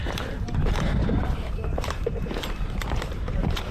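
Scuba gear clinking and clicking irregularly as a diver walks in full kit, with a low rumble underneath.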